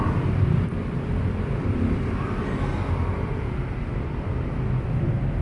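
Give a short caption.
Street traffic on a city road.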